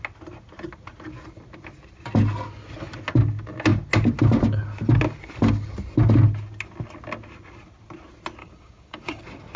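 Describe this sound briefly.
Hands handling wiring and fitting a plastic cable-trunking cover inside a metal electrical enclosure: scattered light clicks and rustles.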